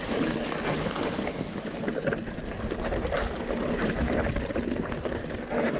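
Mountain bike rattling down a rocky, leaf-covered trail: a dense, continuous clatter of many small knocks from tyres on stones and the bike's frame and parts being shaken, over a low rumble.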